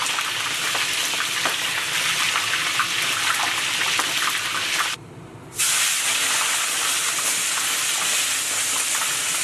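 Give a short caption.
Chicken pieces frying in hot oil in a kazan.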